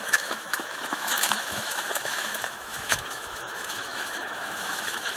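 Dry twigs and scrub rustling and crackling as someone pushes through dense undergrowth, with irregular sharp snaps.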